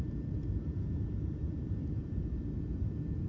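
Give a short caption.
Boeing 737-700's CFM56-7B engines heard from inside the cabin as the jet rolls along the ground: a steady low rumble with a faint steady whine over it.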